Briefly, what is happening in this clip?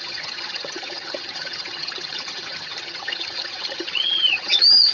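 Steady trickling and splashing of a small stream.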